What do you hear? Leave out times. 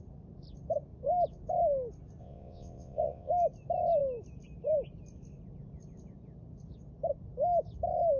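Spotted dove cooing in short phrases of two to four coos.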